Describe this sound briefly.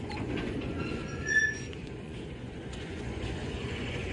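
Low steady outdoor rumble.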